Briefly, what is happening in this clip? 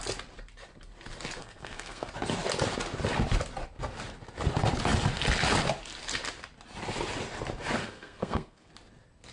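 Cardboard parcel being slit open with a folding knife and torn apart, with packing paper crumpled as it is pulled out. A few sparse clicks and rustles come first.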